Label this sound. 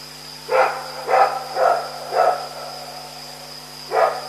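dog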